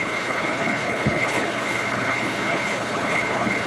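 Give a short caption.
Steady hum of machinery running, with a constant high-pitched whine over a low drone.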